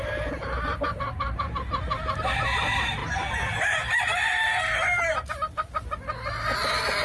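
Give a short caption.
Gamefowl chickens calling.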